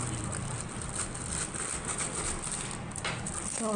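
A hand in a thin plastic glove crumbling lemon square cake pieces over a dish: faint, scattered crinkling and light ticking as the crumbs are broken and dropped.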